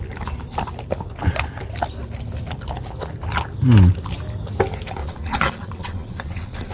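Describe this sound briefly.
Siberian husky eating chunks of wet dog food from a plastic slow-feeder bowl: chewing with a continuous run of small clicks and smacks.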